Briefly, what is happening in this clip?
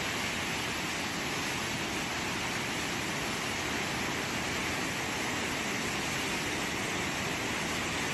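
A large river waterfall on the Snake River, heavy white water pouring over a basalt ledge, making a steady, even rushing noise throughout.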